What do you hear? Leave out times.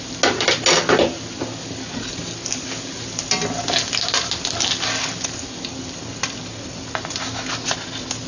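Pancakes and bacon sizzling in a nonstick frying pan, with clusters of scrapes and taps as a nylon spatula works under the pancakes and lifts them out.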